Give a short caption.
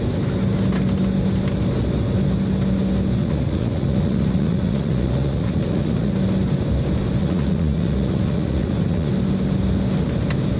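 Cabin noise of an Embraer E190 taxiing: the steady drone of its GE CF34-10E turbofans at taxi power, a low hum that swells gently and regularly, with a faint high whine over it.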